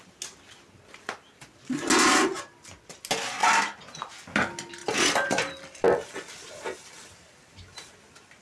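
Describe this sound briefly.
Metal cooking pots being handled and scrubbed with steel wool in soapy water.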